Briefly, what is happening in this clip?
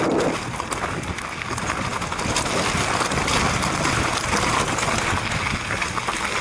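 Mountain bike rolling fast down a loose gravel trail: knobby tyres crunching and the bike rattling over stones, with wind buffeting the camera microphone.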